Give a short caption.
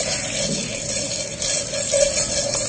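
Boiled eggs rolling and sliding around a stainless steel bowl as it is shaken to coat them in salt, chilli and turmeric.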